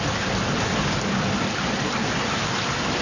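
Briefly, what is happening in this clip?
Heavy rain mixed with hail falling steadily on grass, with low rolls of thunder.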